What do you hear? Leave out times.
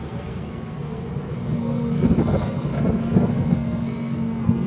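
Volvo ECR235EL crawler excavator running steadily while digging and dumping soil. The diesel hum holds throughout, and several louder surges come as the boom and bucket work under load.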